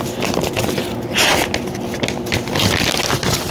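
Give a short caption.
An envelope being opened and handled by hand: a run of paper crinkles and rustles.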